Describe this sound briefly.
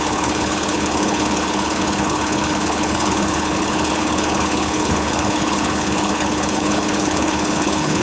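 8 mm film projector running: a steady mechanical whirr with a constant hum.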